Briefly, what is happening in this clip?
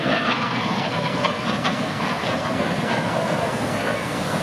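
U.S. Air Force Thunderbirds F-16 fighter jets flying past with a loud, steady jet roar.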